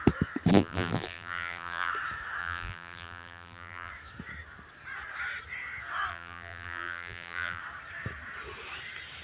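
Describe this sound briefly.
Crows cawing from a passing flock, faint and scattered, with a few sharp clicks.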